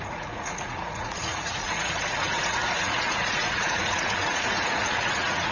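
Semolina and potato snack pieces deep-frying in hot oil in an iron kadhai: a steady hiss of sizzling and bubbling with a few small pops, growing louder about a second in.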